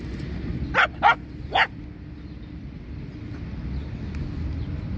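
A dog barking three short times, about a second in, during rough play. A steady low wind rumble sits on the microphone underneath.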